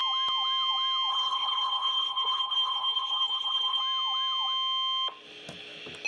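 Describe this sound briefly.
NOAA weather alert radio sounding a warning alarm.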